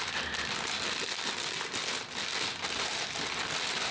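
Crinkly packaging rustling and crackling continuously as it is handled, with many small crackles packed close together.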